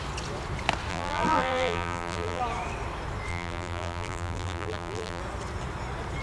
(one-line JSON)
{"title": "Ravensberg, Kiel, Deutschland - Field hockey training", "date": "2017-04-14 19:08:00", "description": "Field hockey training (parents team) for fun in the evening\nZoom F4 recorder, Zoom XYH-6 X/Y capsule, windscreen", "latitude": "54.34", "longitude": "10.11", "altitude": "18", "timezone": "Europe/Berlin"}